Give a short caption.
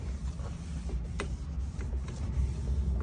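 Dust being wiped off a metal surface inside a skid-steer cab.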